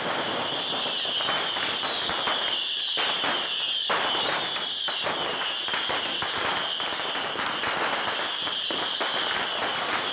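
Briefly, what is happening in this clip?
A dense barrage of beehive bottle rockets (Yanshui fengpao) firing continuously: rapid, overlapping pops and bangs under a constant high-pitched hissing whistle.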